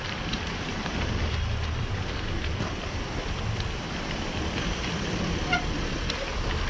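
Wind noise on the microphone over a steady low rumble of car traffic, heard while moving slowly past a queue of cars.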